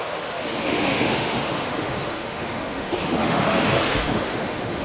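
Small sea waves washing onto a pebbly beach, the wash swelling about a second in and again between three and four seconds in, with some wind on the microphone.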